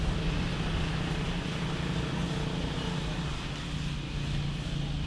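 An engine running steadily with a low, even hum, over a constant outdoor background noise.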